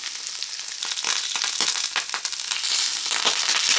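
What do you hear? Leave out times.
Hot cooking oil at about 200 °C poured from a kettle onto the scored skin of a pig's head, sizzling and crackling with many sharp pops as the skin fries.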